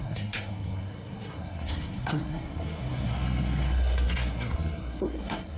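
A screwdriver clicking and knocking against the back of a CRT television as its high-voltage anode cap is discharged and pulled off, with one louder knock about two seconds in. A low steady rumble runs underneath and swells in the middle.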